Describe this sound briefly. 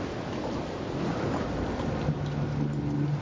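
Wind rushing over the microphone and sea water washing around a small fishing boat.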